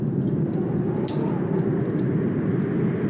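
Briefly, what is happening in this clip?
Steady low rush of blizzard wind layered with a crackling fireplace.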